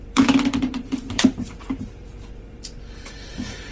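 Hard plastic graded-card slabs clicking and knocking together as they are picked up and handled: a quick clatter of clicks about half a second in, loudest at its start, and a single click near the end.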